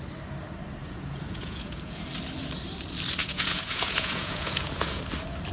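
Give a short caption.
Blocks of dry red dirt crushed and crumbled in the hands: a gritty crackling of breaking clods and trickling grains.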